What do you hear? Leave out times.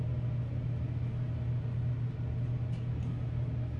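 Steady low hum of food truck kitchen machinery running without a break.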